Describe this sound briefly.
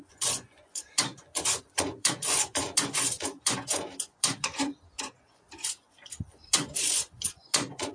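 Hand tools working metal parts of a gas boiler being stripped for scrap: rapid runs of metallic clicking and scraping in bursts, with short pauses between.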